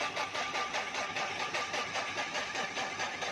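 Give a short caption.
The Isuzu four-cylinder diesel engine of a Bobcat 853 skid steer loader runs steadily with an even, rhythmic diesel clatter just after starting. This is a hard-starting engine suffering from heavy, thick white exhaust smoke.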